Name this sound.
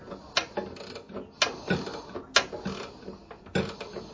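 screwdriver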